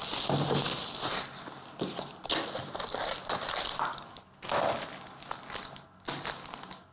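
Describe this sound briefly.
Plastic and foil packaging of a Panini Limited football card box and its packs crinkling and tearing as it is opened by hand. The crackling comes in bursts separated by brief pauses.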